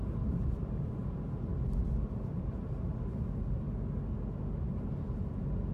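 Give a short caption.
Car driving along a city road: a steady low rumble of engine and tyre noise.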